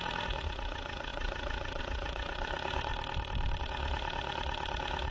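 Land Rover 300Tdi four-cylinder turbodiesel running with the revs raised a little, with a light tap tap tap from the mechanical fuel lift pump. The tapping could well be a weak spring in the lift pump.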